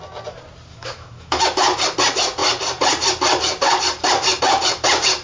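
Small metal-frame hand saw cutting across a slatted wooden panel, starting about one and a half seconds in with quick, even back-and-forth strokes at about four a second. The edge of the panel binds against the small saw.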